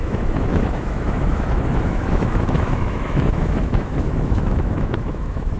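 Strong wind buffeting the microphone: a loud, low rumbling rush that swells and dips.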